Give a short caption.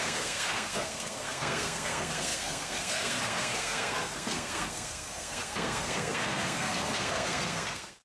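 Fire hose spraying water into a burning outbuilding: a loud, steady hiss of spray that swells and eases.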